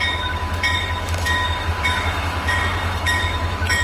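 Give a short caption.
Diesel locomotives rolling slowly past with their engines rumbling and a bell ringing steadily throughout.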